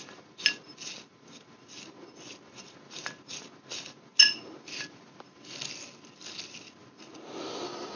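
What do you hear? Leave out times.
A small glass vessel is handled close up: light taps, rubs and scrapes, with two clear glass clinks that ring briefly.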